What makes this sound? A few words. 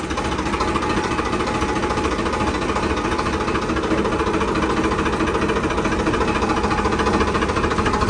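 diesel engine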